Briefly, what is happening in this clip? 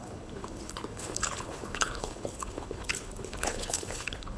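A person eating rice and fried fish by hand, close to the microphone: irregular crunching and chewing with sharp mouth clicks, and fingers working the rice on the plate.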